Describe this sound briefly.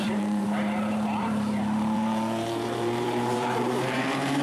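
Racing car engines running hard at full throttle.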